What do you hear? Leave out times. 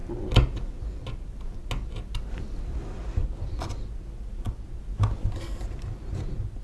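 Small pins being pushed into wooden trim on a model ship with a small hand tool.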